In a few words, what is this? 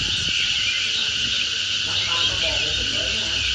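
cicada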